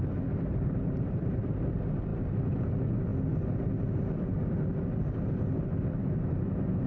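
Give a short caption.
Steady low drone of a running vehicle.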